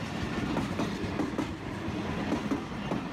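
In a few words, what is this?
passenger train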